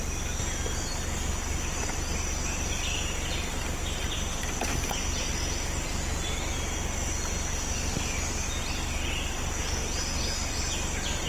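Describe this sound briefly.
Forest ambience.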